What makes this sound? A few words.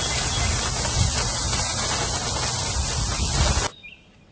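water spray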